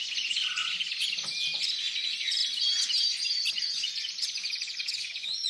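Many small birds chirping and trilling at once, a dense, faint chorus of overlapping high calls.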